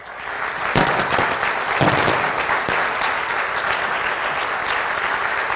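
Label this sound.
applause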